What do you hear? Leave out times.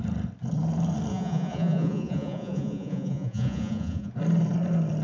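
Recorded wild animal noises played from a CD.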